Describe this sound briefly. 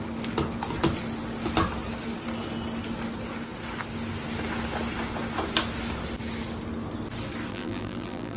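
Carrot purée sizzling and bubbling in a hot nonstick kadai while it is stirred and spread with a silicone spatula, with a few sharp taps of the utensils against the pan.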